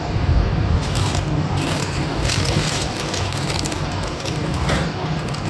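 A thin polythene sheet crinkling and rustling as it is lifted and folded over balls of dough, loudest between about a half and four and a half seconds in, over a steady low hum.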